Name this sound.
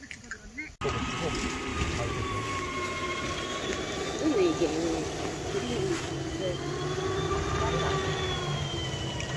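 animal calls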